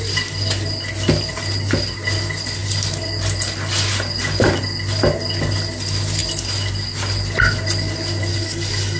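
Light rustling and scattered soft taps of hands picking over wild sirken greens, with a few sharper knocks about four and a half and seven and a half seconds in, over a steady low hum.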